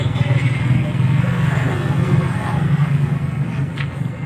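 Steady low-pitched engine hum, with a couple of faint ticks near the end.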